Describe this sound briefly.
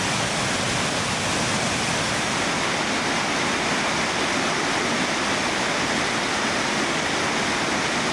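Rocky mountain stream and small waterfall cascades rushing loudly and steadily.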